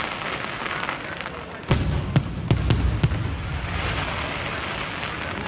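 Fireworks going off overhead: five sharp bangs in quick succession, starting about two seconds in, with the first one loudest, over a steady background hiss.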